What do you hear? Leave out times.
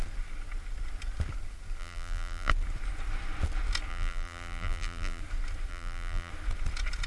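Mountain bike descending a rough, rocky singletrack, heard from a helmet camera: wind buffets the microphone with a constant low rumble, over which the tyres, chain and frame rattle and knock on the rocks.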